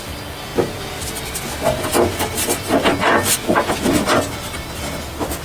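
Sheet-metal side panel of a Yoder YS640 pellet smoker's controller box being swung shut and pushed into place: a run of light metal knocks and scrapes, the two loudest about three and four seconds in.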